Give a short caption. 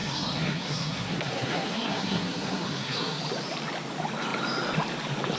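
Shallow, shin-deep trout-stream riffle flowing: a steady rush and trickle of moving water.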